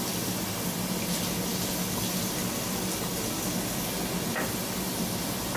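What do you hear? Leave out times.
Chicken korma of tomato and yogurt cooking in a pot on the stove, bubbling steadily with a couple of faint pops, over a steady low hum.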